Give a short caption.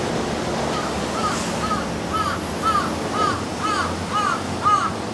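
Crow cawing.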